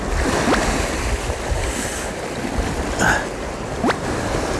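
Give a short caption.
Sea surf washing and breaking against shore rocks, a steady rushing wash.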